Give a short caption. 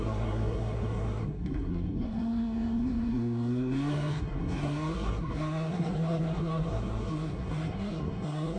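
Nissan Skyline R33 drift car's engine at high revs, heard from inside the cabin while it drifts, with tyres skidding.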